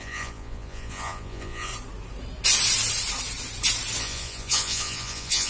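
Hot ghee-roasted coarse wheat flour scraped into a pan of hot milk: a spatula scrapes the small pan. From about halfway through come four sudden sizzling hisses, each fading away, as lumps of the hot flour hit the milk.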